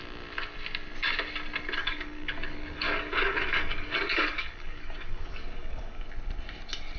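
Television programme sound from a 1959 Philco Safari portable TV's small speaker, with no dialogue: scattered clicks and taps over a steady low tone that stops about four seconds in.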